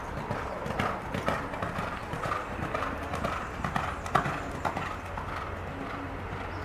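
Thoroughbred racehorse's hooves striking a dirt track as it passes close by. The irregular hoofbeats build to their loudest about two-thirds of the way in, then fade as the horse moves away.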